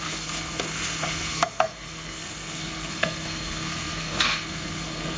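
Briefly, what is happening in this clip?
Chopped tomato, onion, garlic and green chillies sizzling steadily as they fry in oil in a frying pan. A spatula stirs and scrapes through them, with a few sharp clicks against the pan.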